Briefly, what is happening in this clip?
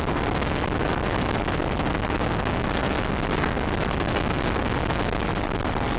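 Royal Enfield Scram 411's single-cylinder engine pulled at full throttle through the gears.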